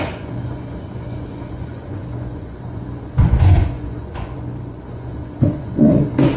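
Dishes and kitchenware being handled at a sink: a few separate knocks and clatters, the loudest a heavy clunk a little past halfway and a quick cluster near the end, over a steady low hum.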